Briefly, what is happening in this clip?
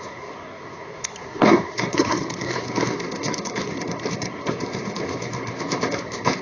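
Glass and metal loaf pans being taken out of the oven and handled on a wire cooling rack.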